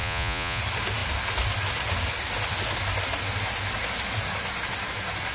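Model train running along the layout track: a steady low rumble with a high hiss over it.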